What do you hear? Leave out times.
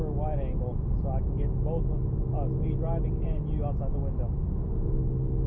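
Porsche 911 flat-six engine heard from inside the cabin, over steady road rumble.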